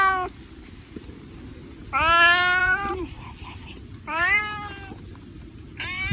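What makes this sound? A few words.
cat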